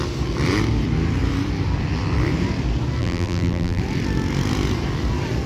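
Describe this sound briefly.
Motocross bikes racing on the track, several engines revving up and down so that the pitch keeps rising and falling.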